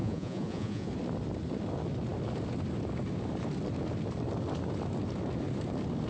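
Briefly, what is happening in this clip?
Wind buffeting the microphone of a moving motorcycle, over the bike's rumble along a bumpy dirt track.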